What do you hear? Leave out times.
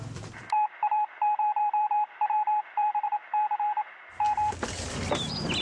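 A thin, telephone-band beeping: a single steady tone keyed on and off in an irregular run of short and long beeps, like Morse code.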